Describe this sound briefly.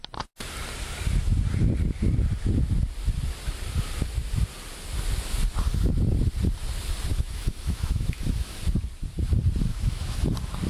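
Wind buffeting the microphone in irregular gusts over a steady hiss.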